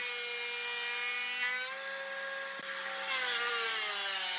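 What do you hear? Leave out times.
Thickness planer running with a steady machine whine as a thick softwood board is fed through its cutterhead.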